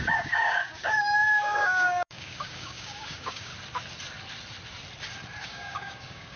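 A rooster crowing loudly: a few short broken notes, then a long held final note, cut off suddenly about two seconds in. A fainter chicken call follows near the end.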